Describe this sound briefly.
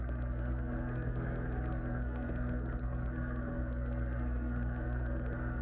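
Cozy Mk4's rear-mounted piston engine and pusher propeller droning steadily, heard from inside the cockpit.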